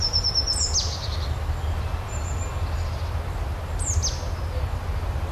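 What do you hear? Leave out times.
Songbirds singing.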